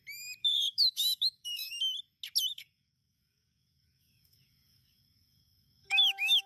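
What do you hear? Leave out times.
Oriental magpie-robin (kacer) singing.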